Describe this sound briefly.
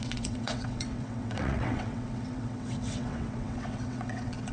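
Hands placing pepper pieces into a plastic food processor bowl.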